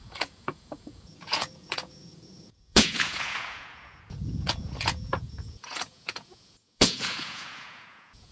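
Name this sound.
rifle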